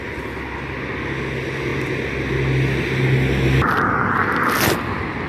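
Vehicle engine hum and road rush with wind on the microphone. The hum grows louder and drops away about three and a half seconds in, giving way to a brief hiss and one sharp click.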